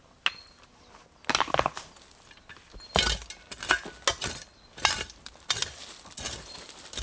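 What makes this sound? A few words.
shelter building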